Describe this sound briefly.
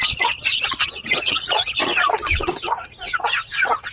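A crowd of young village chickens, almost a month old, peeping and clucking continuously, with many short high calls overlapping.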